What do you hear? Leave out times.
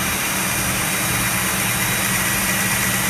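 Cordless drill running at speed, boring a small hole into pallet wood.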